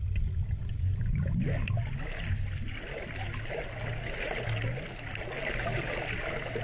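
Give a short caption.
Flowing stream water heard underwater.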